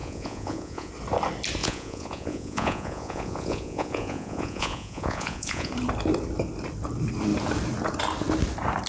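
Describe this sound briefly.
Two people eating momos (dumplings): faint biting and chewing, with many small irregular clicks throughout.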